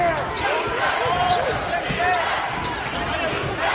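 Basketball being dribbled on a hardwood court during live play, with arena crowd noise and voices throughout and short pitched sounds scattered over the din.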